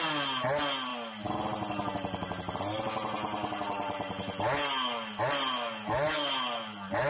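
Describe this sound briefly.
Yamaha RX King 135's single-cylinder two-stroke engine revved repeatedly while standing still.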